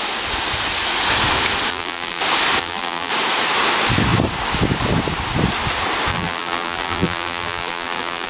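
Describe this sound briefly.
A waterfall pouring down a rock face, a loud, steady rush of falling and splashing water.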